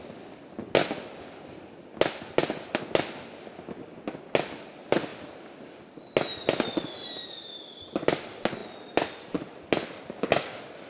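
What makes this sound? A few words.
fireworks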